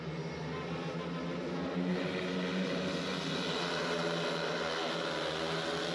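Engine running at a steady pitch, slowly growing louder, then cutting off abruptly near the end.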